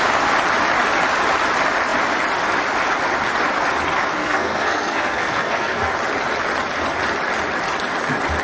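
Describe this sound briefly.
Audience applauding.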